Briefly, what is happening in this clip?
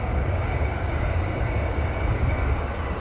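Airbus A300 freighter's jet engines at taxi power.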